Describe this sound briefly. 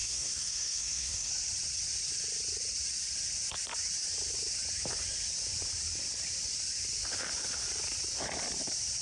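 Insects droning steadily at a high pitch, with a few sharp clicks and soft rustles from close handling.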